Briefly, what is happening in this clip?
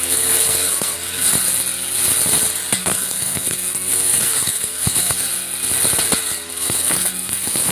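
Backpack brush cutter engine running at high revs.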